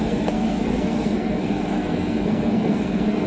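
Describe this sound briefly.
Steady mechanical background hum with a faint unchanging tone, no distinct knocks or clicks.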